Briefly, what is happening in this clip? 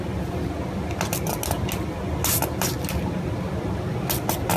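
A veiled chameleon chewing a locust.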